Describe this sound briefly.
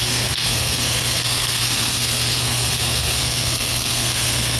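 Meat skewers sizzling steadily on a grill pan.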